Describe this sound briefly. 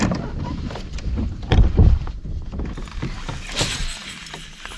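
Irregular knocks and thumps from a fishing kayak and the gear on it.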